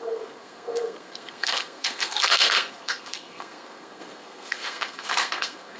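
Clinking and rattling of metal being handled at a machine vise, in two short clusters, the louder one about two seconds in and a softer one about four and a half seconds in.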